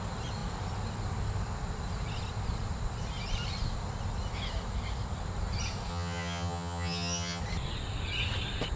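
Outdoor ambience of scattered bird chirps over a steady low rumble, with a faint steady high-pitched whine underneath.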